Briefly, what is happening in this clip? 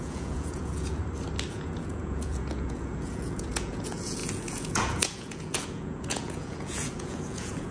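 Plastic protective wrapping crinkling and rustling as it is peeled off a small camera accessory.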